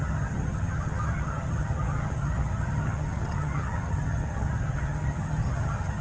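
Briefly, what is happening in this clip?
A large flock of Canada geese flying over, honking continuously in many overlapping calls, above a low steady rumble.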